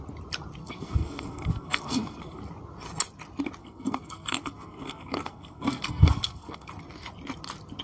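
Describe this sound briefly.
Close-miked chewing of chicken curry and rice eaten by hand.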